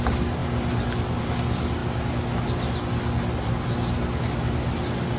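Crickets trilling steadily at a high pitch, over a low steady hum, with a few faint clicks.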